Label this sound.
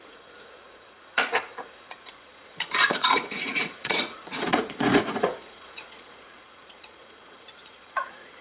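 jar lid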